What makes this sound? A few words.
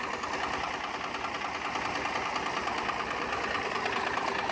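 diesel engine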